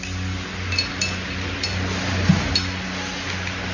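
Paintbrush clinking lightly against the rim of a rinse-water cup a few times, each clink ringing briefly, over a low steady hum.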